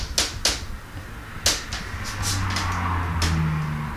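A series of light, irregular clicks or taps, about eight in four seconds, over a low hum.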